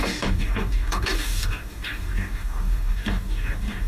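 Metal spatula tapping and scraping against a nonstick tawa as it presses and turns a cooking paratha: light, irregular clicks, bunched in the first second or so and then sparser.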